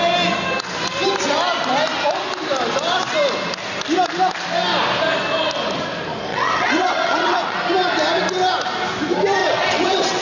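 Overlapping voices of spectators and coaches calling out and chattering, with occasional sharp thuds.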